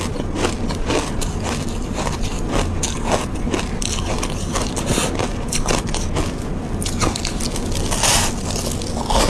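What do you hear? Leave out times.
Refrozen shaved ice being bitten and chewed, picked up close by a clip-on microphone: dense, steady crunching and crackling.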